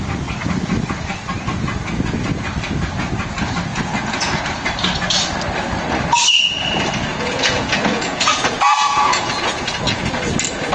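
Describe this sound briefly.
Baldwin 4-6-0T steam locomotive No. 778 on narrow gauge track, running slowly and growing louder as it approaches.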